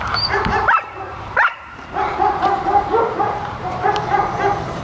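German Shepherd puppy barking twice, sharp and loud, about one and a half seconds in, then making a run of short, high-pitched whining calls as it bites and tugs a rag.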